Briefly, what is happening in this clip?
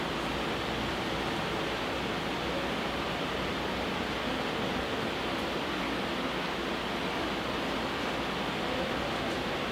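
Steady, even hiss at a constant level with no distinct events: a background noise bed with no other sound over it.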